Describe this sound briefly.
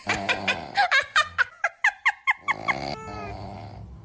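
Cat vocalisations from a meme sound clip.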